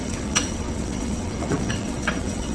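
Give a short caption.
Ripe plantain slices (maduros) sizzling in oil in a frying pan.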